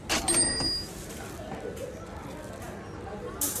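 Checkout beep from a shop's point-of-sale barcode scanner as an item is scanned, set off by a sharp clack of goods handled on the steel counter about a third of a second in. Near the end there is a brief rustle or clatter.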